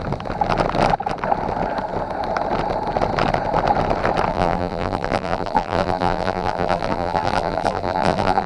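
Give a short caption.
Mountain bike rolling over a rough dirt and gravel road: steady tyre and wind noise with frequent knocks and rattles as the bike and its mounted camera jolt over the bumps.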